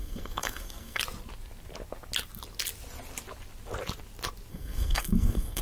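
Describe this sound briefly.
Close-miked chewing and biting of a curry-dipped flatbread, with irregular sharp crunchy clicks and wet mouth sounds.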